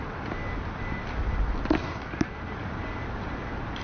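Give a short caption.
Driver's door of a Toyota HiAce van being unlatched and opened.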